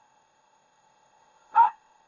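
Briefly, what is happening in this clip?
Miniature poodle barking in short, high yaps.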